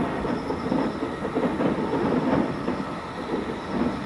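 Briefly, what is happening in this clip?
Aerial firework shells bursting at a distance.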